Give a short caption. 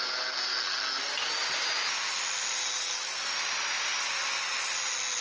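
A marker scratching across a wood board.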